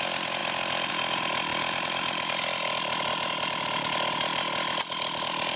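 Stihl 028 AV Wood Boss two-stroke chainsaw running steadily out of the cut, its engine firing evenly with a steady whine, after a fuel-system repair with a replacement carburetor.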